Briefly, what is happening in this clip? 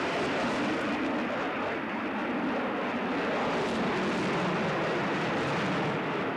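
Jet fighter flying a display pass.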